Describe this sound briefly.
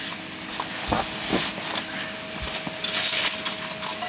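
Bearded dragon crunching Dubia roaches: an irregular run of sharp, crackling clicks, coming in clusters.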